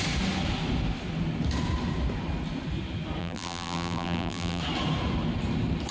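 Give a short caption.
Badminton rackets hitting a shuttlecock in a rally.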